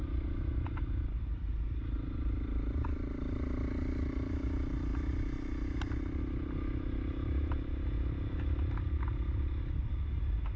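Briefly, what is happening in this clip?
Honda CRF300L single-cylinder engine running at a steady cruise on a gravel road, with a heavy low rumble of wind and tyres and a few sharp ticks.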